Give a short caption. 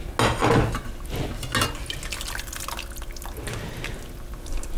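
Lamb stock dripping and trickling from a stainless-steel colander insert into a pot of vegetable broth.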